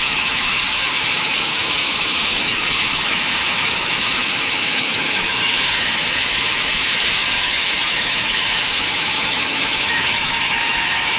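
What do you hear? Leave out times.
Large log band saw cutting lengthwise through a teak slab: the blade runs through the wood with a steady, even high-pitched hiss and whine, unbroken throughout.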